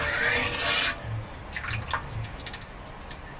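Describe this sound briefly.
Metal spatula stirring and scraping through cooking oil in an aluminium wok, with oil dripping off the lifted spatula.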